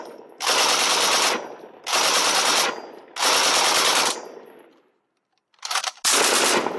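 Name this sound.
machine gun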